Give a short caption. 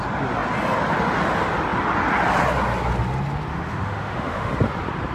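Street traffic noise heard from a parked car.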